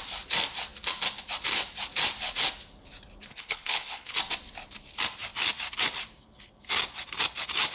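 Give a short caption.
Lemon rind rubbed against a fine metal grater.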